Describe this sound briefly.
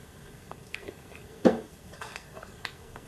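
Clam and mussel shells and chopsticks clicking and knocking against a glass dish as seafood is picked out of a boil: a scattering of separate clacks.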